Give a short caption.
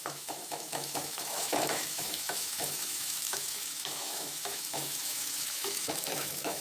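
Sliced onions sizzling steadily in hot oil in a metal kadai, stirred with a wooden spatula that scrapes the pan and now and then knocks against it.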